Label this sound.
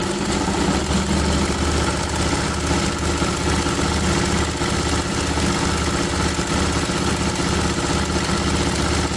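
sewing machine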